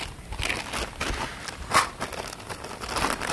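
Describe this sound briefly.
Clear plastic zip-lock bag crinkling and rustling as it is handled and pulled open, in irregular crackles with a couple of sharper ones.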